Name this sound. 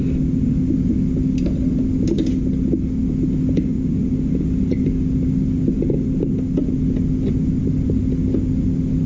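machine hum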